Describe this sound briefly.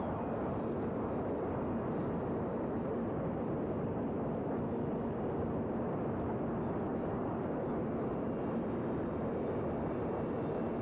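Electric motor and propeller of a small homemade RC foam glider in flight: a steady hum under a loud rush of air.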